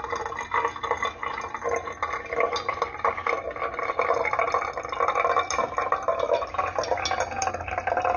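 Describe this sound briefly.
Hot water poured from a gooseneck kettle onto a paper filter in a V60 pour-over dripper, pre-soaking the filter.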